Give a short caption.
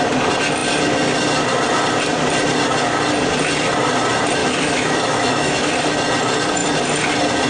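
Drill press running.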